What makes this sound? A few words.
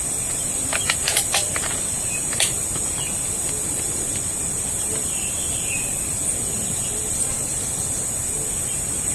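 air rifle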